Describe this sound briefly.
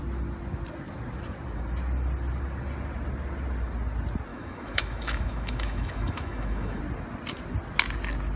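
Metal alligator clips on test leads clicking and clacking as they are handled, a few sharp clicks scattered through, over a steady low rumble.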